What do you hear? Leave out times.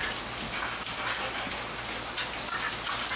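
Two dogs play-fighting: a steady scatter of short, sharp dog noises and scuffles.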